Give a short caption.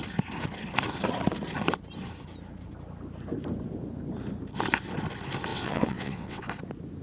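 Irregular clicks and knocks from a spinning reel and fishing rod being worked while playing a fish, over a continuous rushing noise of wind and water.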